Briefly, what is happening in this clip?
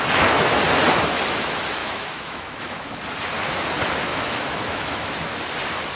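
Ocean surf.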